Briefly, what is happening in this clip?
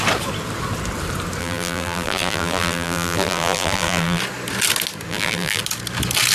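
Irregular crisp crackling and crunching of charred, stick-roasted waterhen being pulled apart by hand.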